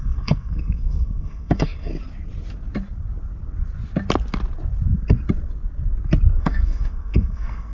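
A series of sharp knocks or strikes, irregularly spaced, about one or two a second, over a low steady rumble.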